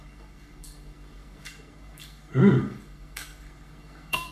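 Knife and fork clinking and scraping against a ceramic dinner plate while smoked fish is cut and deboned, a few separate light clinks with a short ring. About halfway through, a brief vocal sound from the eater is louder than the clinks.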